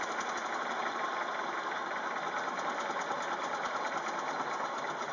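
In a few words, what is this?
car engine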